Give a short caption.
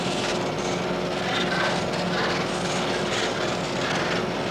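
Steady mechanical hum with a noisy wash over it, running evenly without a break.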